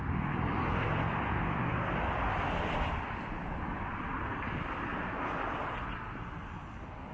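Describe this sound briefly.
Road traffic passing on a multi-lane avenue.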